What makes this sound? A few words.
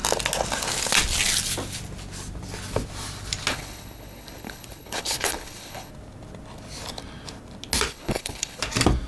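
shrink wrap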